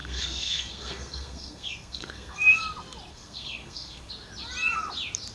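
A small kitten mewing twice, about two and a half seconds in and again near five seconds, over steady chirping of small birds.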